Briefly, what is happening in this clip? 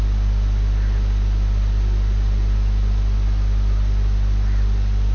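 Steady low electrical hum with an even hiss beneath it: constant background noise in the recording, with no speech.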